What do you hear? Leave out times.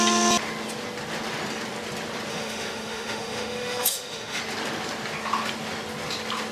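Combination woodworking machine running with a steady, loud hum while pallet-wood boards are fed through it, with the rasp of the wood being cut.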